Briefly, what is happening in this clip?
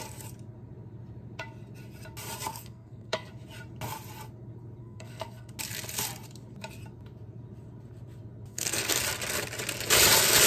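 Kitchen handling sounds: clicks and clatter of a baking tray and dishes.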